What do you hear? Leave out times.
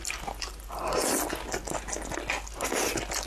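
Close-miked chewing and biting of soft, saucy food.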